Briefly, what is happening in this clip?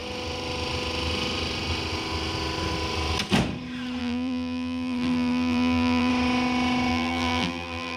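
Wood sawdust pallet-block extruder running, a steady hum of several constant pitches with a few sharp knocks.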